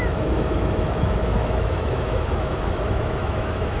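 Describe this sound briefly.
Jet airliner engines running at a distance: a steady low rumble with one steady whine held throughout.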